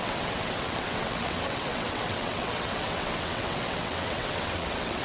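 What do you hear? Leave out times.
Whitewater river rapids rushing over boulders, a steady, unbroken roar of water.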